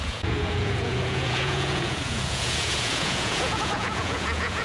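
An off-road 4x4's engine running under load as it pushes through a deep mud-and-water hole, with a burst of splashing water about two and a half seconds in.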